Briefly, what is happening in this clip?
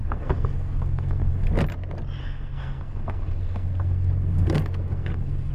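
Boat engine idling with a steady low hum, with scattered short knocks and scrapes as the anchor line is handled at the bow.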